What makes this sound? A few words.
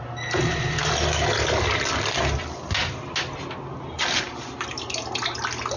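boat propeller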